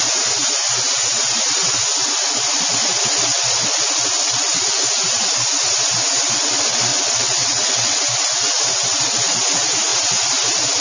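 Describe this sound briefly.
Compressed-air paint spray gun hissing steadily as it lays a coat of white sealer on a car hood.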